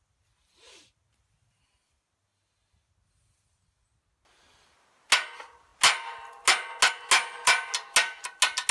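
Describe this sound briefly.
Steel-on-steel clanging as the ball end of a pressure-locked hydraulic quick coupler is slammed against a steel grapple frame to release the trapped pressure.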